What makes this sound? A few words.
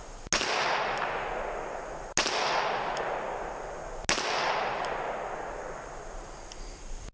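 gunshot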